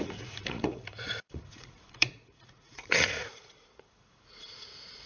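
Handling noises from a disassembled cordless impact driver's plastic housing and motor parts as they are pulled apart: irregular knocks and rustles, a sharp click a little after two seconds and a longer scrape about three seconds in, then a faint steady hiss.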